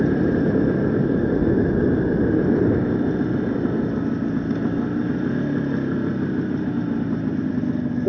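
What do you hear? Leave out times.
Jawa motorcycle engine running under way, heard from on the bike.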